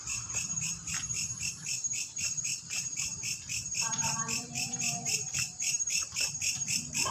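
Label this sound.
cricket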